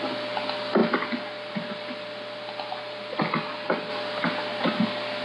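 Scattered clicks of a computer keyboard and mouse during copy-and-paste editing: one sharp click about half a second in, then a cluster of about half a dozen past the middle. A faint steady electrical hum runs underneath.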